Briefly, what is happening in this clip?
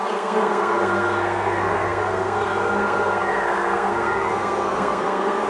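Honeybee swarm buzzing.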